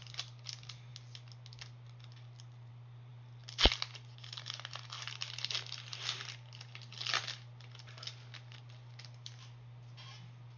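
Foil wrapper of a Pokémon trading-card booster pack crinkling and tearing as it is opened, in two spells of rustling with a sharp snap about three and a half seconds in, then a few light ticks. A steady low hum runs underneath.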